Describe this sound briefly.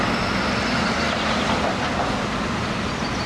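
Building-site noise.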